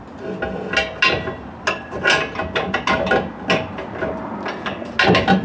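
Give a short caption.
The steel bars and fittings of a hitch-mounted truck bed extension being handled: irregular metal-on-metal clanks, clicks and rattles with a short ringing after some of them.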